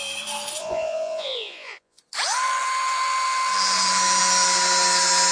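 Angle grinder with a thin cut-off disc cutting steel. Its whine falls away as the motor winds down. After a brief break it spins back up to a steady high whine, and a few seconds later bites into a rusty steel plate with a harsh hiss of grinding metal.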